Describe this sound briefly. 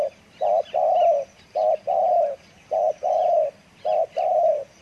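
Spotted dove cooing.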